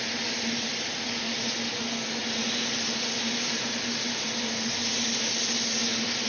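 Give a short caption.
Double Fairlie steam locomotive Merddin Emrys standing with steam hissing steadily over a steady hum.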